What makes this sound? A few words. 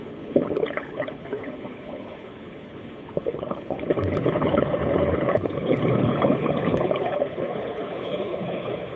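scuba bubbles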